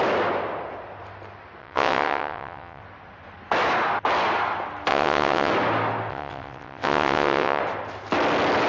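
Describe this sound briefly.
Gunfire from a pistol and a submachine gun.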